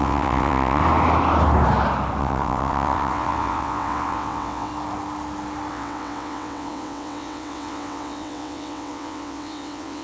Romania - Electrical station on the side of the road
Recording electricity on the side of the road, cars pass by and a horse-drawn carriage.